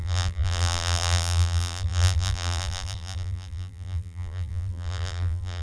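Car driving, heard from inside the cabin through a windscreen-mounted dashcam: a steady low drone of engine and road, with irregular scratchy clicks and rattles throughout.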